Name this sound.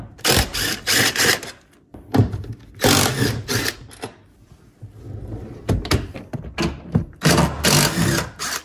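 impact driver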